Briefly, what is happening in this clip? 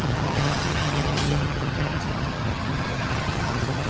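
Road traffic driving past: a diesel dump truck and cars with their engines running, a continuous low rumble, with engine hum rising and falling as vehicles pull through the intersection.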